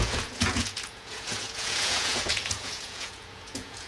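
Two dull thumps within the first second as a heavy amplifier is set down on a cardboard box, then its plastic wrapping bag crinkling and rustling as it is handled, fading out after about three seconds.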